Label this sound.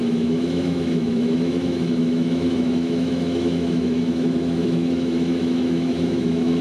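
race car engine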